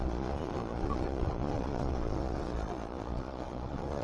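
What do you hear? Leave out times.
Four-stroke rental kart engine running at race pace, its pitch repeatedly rising and falling as it accelerates and lifts through corners, over a steady low rumble.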